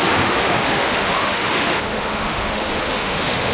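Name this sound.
ocean waves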